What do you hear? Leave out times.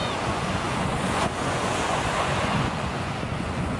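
Waves breaking and washing up a sandy beach.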